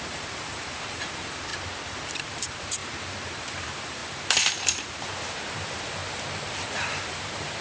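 Steady rush of flowing stream water, with a few sharp clicks and rattles; the loudest cluster of clicks comes about four and a half seconds in.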